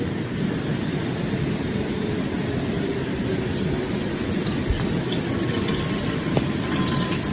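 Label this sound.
pouring water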